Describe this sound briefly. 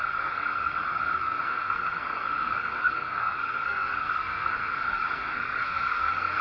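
Steady rushing of a waterfall close by, the curtain of falling water heard from just behind it.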